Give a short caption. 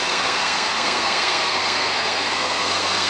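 Airbus A320's twin IAE V2500 jet engines running at low taxi power as the airliner turns onto the runway.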